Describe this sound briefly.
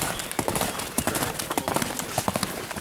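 Hoofbeats of a Holsteiner mare cantering on a sand arena: a quick, uneven run of knocks.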